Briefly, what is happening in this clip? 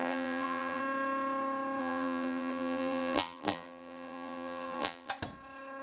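The 420 oz-in stepper motors of a DIY CNC machine's Z axis give a steady whine as they drive the spindle down onto an aluminium Coke can.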